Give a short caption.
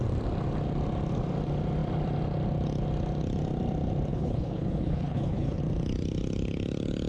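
Motorcycle engine running while riding along a country road, with a steady hum.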